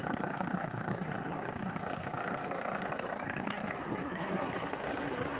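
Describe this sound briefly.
Helicopter flying in low to land, its rotor and turbine noise steady and loud.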